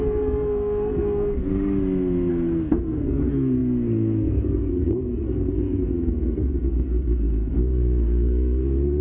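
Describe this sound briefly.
Kawasaki H2 Carbon's supercharged inline-four engine under way.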